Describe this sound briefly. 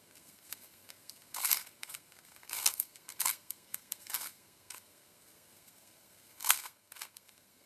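Dayan Bermuda Star, a plastic shape-shifting 3x3 puzzle cube, being turned by hand: sharp clicks and clacks of its layers turning and snapping into place. They come at uneven intervals, singly or in quick clusters, with short pauses between.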